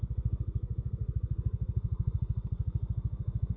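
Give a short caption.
Motorcycle engine running at a steady low speed with an even, rapid putter.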